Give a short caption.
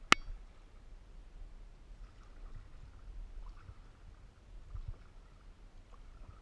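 Canoe paddle strokes in lake water.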